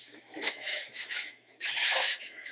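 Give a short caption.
Paper stickers being handled and pressed down onto planner pages by hand.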